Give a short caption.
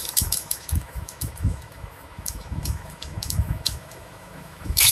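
Small metallic clicks, ticks and scrapes of a screwdriver and pliers working a ground-down pin out of a motorcycle drive chain on a concrete floor.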